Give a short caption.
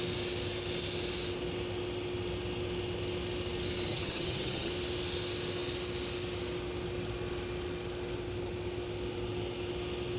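Belt grinder running with a steady hum while a Takeda nakiri's steel blade is ground on a 120-grit belt.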